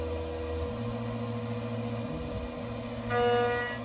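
Small CNC milling machine facing an aluminium part at 45 degrees: the spindle whines steadily, the axis drive motors sweep up and down in pitch as the table moves, and a little over three seconds in the end mill cuts into the metal with a louder ringing tone for under a second.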